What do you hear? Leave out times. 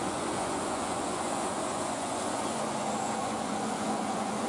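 Heavy diesel trucks, among them a Nissan Diesel dump truck and a Mercedes-Benz tractor unit pulling a loaded trailer, running up an uphill grade one after another, with a steady engine drone and road noise.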